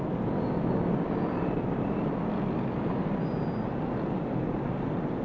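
Steady noise of road traffic, with a few faint, short high tones above it.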